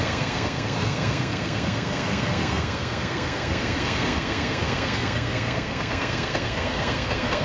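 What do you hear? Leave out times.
Norfolk Southern mixed freight train's covered hopper cars rolling past, a steady rumble and clatter of steel wheels on the rails that holds level throughout.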